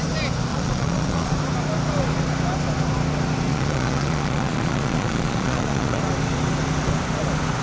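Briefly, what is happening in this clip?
A steady low engine hum, like a vehicle idling.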